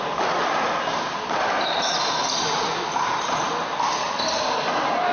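One-wall handball rally: the small rubber handball smacks sharply against the wall and floor again and again, echoing in a large hall, with players' sneakers shuffling and scuffing on the court.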